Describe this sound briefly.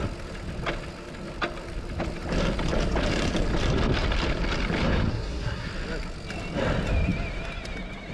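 Focus SAM2 enduro mountain bike being ridden over a dirt trail: tyres rolling over gravel and rocks, the bike clattering with sharp knocks, and a low rumble of wind on the microphone.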